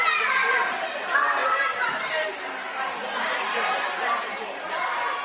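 Many children's voices chattering and calling out at once, overlapping into a steady crowd babble.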